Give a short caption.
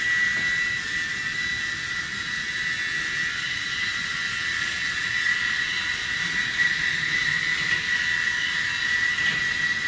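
A steady high-pitched whine over a hiss, typical of the small electric motor and gearbox of a battery-powered toy train running along wooden track.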